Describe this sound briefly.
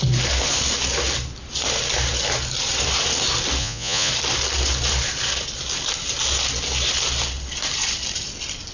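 Dry rustling and crackling of dried bunny-tail grass stems being sorted and pulled apart over sheets of newspaper, with many small crisp clicks and a few soft bumps.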